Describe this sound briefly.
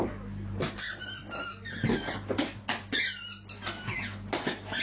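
A squeaky rubber ball squeaking over and over in quick runs of high, bending squeaks as a Rhodesian Ridgeback bites and chews it.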